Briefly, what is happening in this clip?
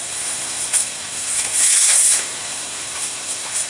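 Pencil drawing on a paper template lying on a cutting mat: faint scratching.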